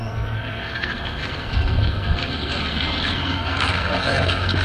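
Traxxas Slash 2WD RC drag car with a brushless motor, heard from a distance: a faint motor whine and tyre hiss on asphalt that slowly grow louder as it comes closer, over a steady low hum.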